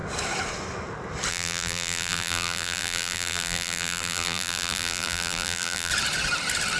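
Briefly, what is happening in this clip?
Steady outdoor background noise.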